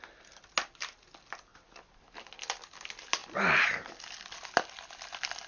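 Melted, charred plastic of a microwaved portable DVD player crackling and snapping as it is worked at with gloved hands to pull it off the microwave's turntable plate and open it: a string of irregular sharp clicks and cracks.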